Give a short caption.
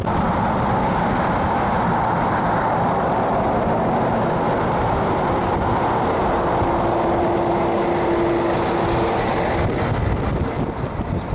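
Highway driving noise from a moving car with the window down: a steady rush of tyres and wind, with semi-trucks running alongside.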